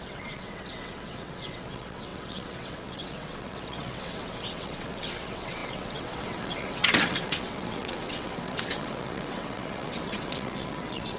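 Birds chirping in short, scattered high calls over a steady background hiss, with one louder brief rustling knock about seven seconds in.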